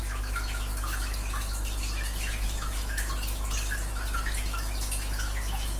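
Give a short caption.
A steady low hum with many faint, irregular small ticks over it.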